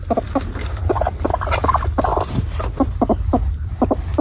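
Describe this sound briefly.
A broody hen clucking on her nest.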